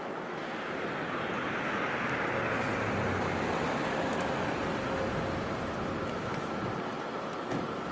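White Nissan Elgrand minivan driving slowly past, its engine and tyre noise rising to a peak about two and a half seconds in and then easing off.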